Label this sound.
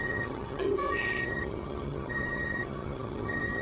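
toy truck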